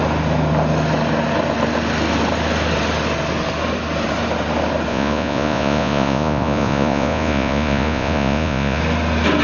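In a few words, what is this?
skid steer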